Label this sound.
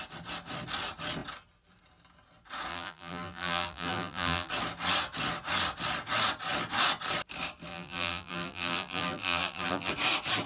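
handsaw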